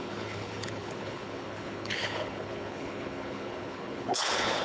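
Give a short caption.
A golf iron striking a ball off a hitting mat, a solid strike. It comes among a few other short, sharp knocks over a steady low hum.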